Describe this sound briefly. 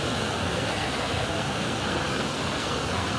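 Steady rush of fast-flowing water pouring through a stone-banked channel.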